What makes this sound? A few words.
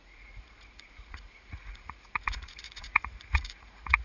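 footsteps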